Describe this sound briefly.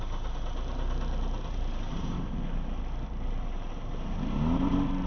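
Car cabin driving noise picked up by a dashcam: a steady low engine and road rumble.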